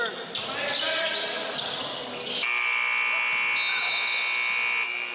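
Basketball bouncing on a gym floor, with players' voices and a short squeak. From about two and a half seconds in, a steady electric buzzer sounds for about two and a half seconds and then cuts off.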